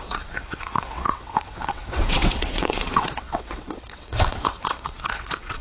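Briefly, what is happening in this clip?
A person chewing and crunching close to the microphone.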